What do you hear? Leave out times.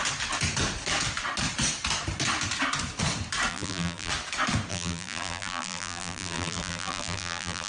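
A dog making short low sounds amid rapid, irregular tapping and clicking.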